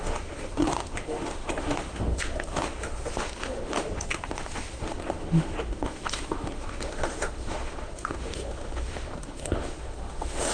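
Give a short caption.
Close-up eating sounds: biting and chewing a spicy Thai rice-noodle salad with shrimp, full of small crunches and wet mouth clicks, over a steady low hum.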